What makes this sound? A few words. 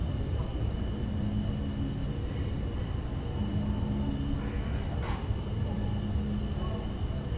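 cricket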